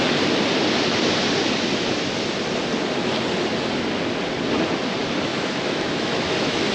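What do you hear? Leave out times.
Steady rushing of surf on a beach, slowly swelling and easing, with wind.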